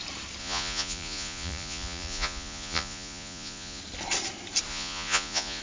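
Small objects being handled by hand: scattered light clicks and taps, with a soft bump about one and a half seconds in.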